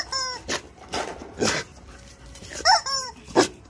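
Squeaky chicken toy squeaked in short, even squeaks: two at the start and two more about three seconds in. Dogs scuffle and snuffle in between.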